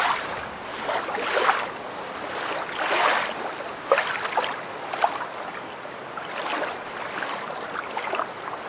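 Water lapping faintly: a soft wash that swells and ebbs about every second and a half, with a few light clicks.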